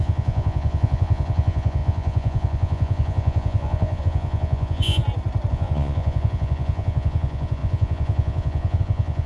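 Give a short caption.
Motorcycle engine running steadily at low revs, an even low throb.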